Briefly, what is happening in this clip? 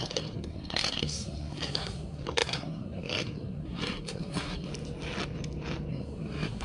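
A person biting and chewing a hard white chunk close to the microphone: a quick, irregular run of sharp crunches and cracks.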